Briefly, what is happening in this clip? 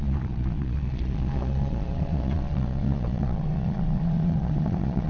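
Mazda MX-5 NC's four-cylinder engine, fitted with a ram-air induction kit, pulling hard under acceleration, heard from inside the open-top cabin with wind rushing past.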